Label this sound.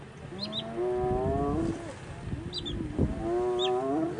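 wild animal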